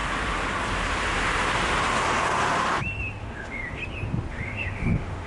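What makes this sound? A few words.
traffic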